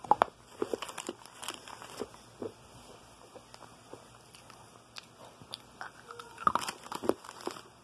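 Anpanman mini ramune candy being bitten and crunched, in two bursts of sharp crackling: one about half a second in lasting a couple of seconds, another about six and a half seconds in, with a few scattered clicks between.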